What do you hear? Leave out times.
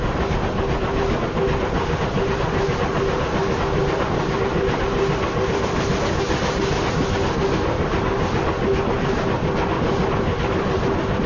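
Steam-hauled train behind a Bulleid Battle of Britain class Pacific running steadily along the line: a constant rolling rumble with a steady hum and a light hiss, and an occasional sharp click from the wheels and track.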